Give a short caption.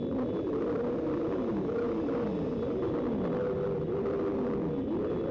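Several vehicle engines revving up and down at once, their rising and falling pitches overlapping.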